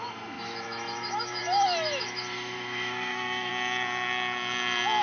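Steady drone of a radio-controlled Ipanema model aeroplane's motor in flight, with birds calling over it: a quick run of high chirps from about half a second to two and a half seconds in, and a few lower sliding calls.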